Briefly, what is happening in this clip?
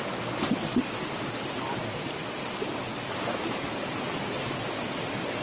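Small rocky jungle stream rushing and splashing over stones in a steady wash of water.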